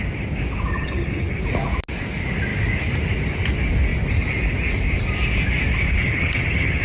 110台灣台北市信義區松山路678-1號 - 林下烏聲
林下烏聲